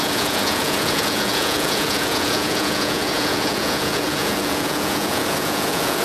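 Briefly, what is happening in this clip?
Nexat combine harvester with its Liebherr diesel engines running under load while cutting wheat: a loud, steady machine noise with a constant low hum.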